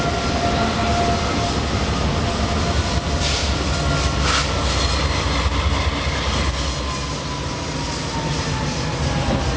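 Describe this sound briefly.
Long freight train of boxcars rolling past.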